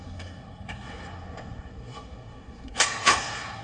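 Workshop sounds: a steady low hum with faint clicks, then two sharp knocks about a third of a second apart about three seconds in.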